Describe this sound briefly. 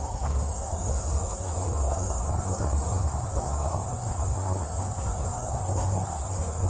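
Steady high-pitched insect chorus, a continuous chirring that never breaks, over a low rumble.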